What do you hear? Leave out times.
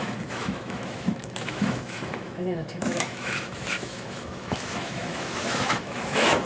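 Cardboard box and foam packing inserts being handled while a computer is unpacked: irregular rustling, scraping and light knocks throughout.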